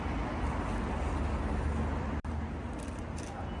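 Steady outdoor background of street traffic, a constant low rumble under a noisy hiss. The sound cuts out for an instant about two and a half seconds in.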